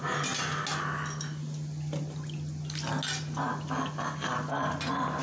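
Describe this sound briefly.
Steel plates and a knife clinking and knocking on a kitchen counter, with a few sharp clicks over a steady low hum.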